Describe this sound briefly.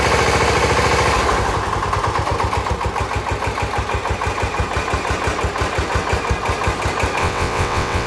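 Freshly rebuilt Onan twin-cylinder engine of a 1978 John Deere 316 garden tractor running steadily just after starting.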